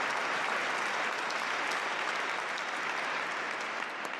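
A large congregation applauding in a cathedral: dense, steady clapping that thins out near the end.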